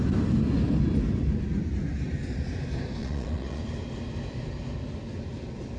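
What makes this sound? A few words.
freight train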